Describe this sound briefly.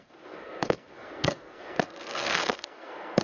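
Fireworks going off.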